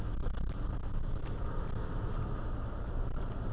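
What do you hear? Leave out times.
Mercedes-Benz Citaro C2 city bus's OM936 six-cylinder diesel idling at a standstill, heard from just behind the bus.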